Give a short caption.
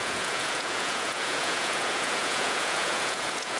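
Rain falling on wet ground and puddles, a steady hiss.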